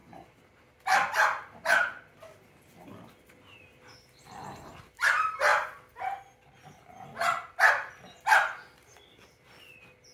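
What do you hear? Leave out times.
Large dog giving playful barks in quick clusters of two to four, again and again, while it plays tug.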